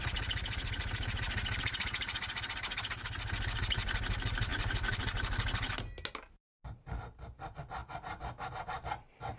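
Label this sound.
hacksaw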